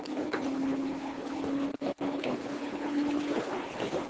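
Inside a Gakunan Railway electric train running under power: a steady hum from the chopper-controlled traction equipment, rising slightly in pitch, over the rushing of the car rolling along. The hum cuts off about three and a half seconds in, leaving only the rolling noise.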